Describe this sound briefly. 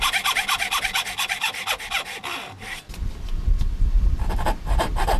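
Fine-toothed hand saw cutting through a wooden block in quick, steady back-and-forth strokes, rasping through the grain.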